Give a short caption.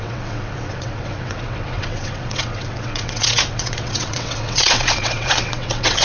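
Foil trading-card pack crinkling and tearing as it is opened by hand, with cards rustling.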